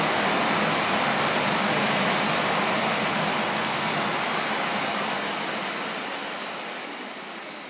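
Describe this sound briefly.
Rushing waterfall played through the exhibition's speakers with a waterfall projection.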